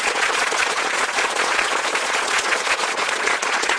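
Crowd applause: many hands clapping steadily.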